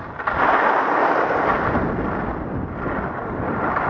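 Atomic 100 CTi skis sliding and carving on packed snow, with wind rushing over a helmet camera's microphone during a downhill run: a steady rushing noise that swells about half a second in.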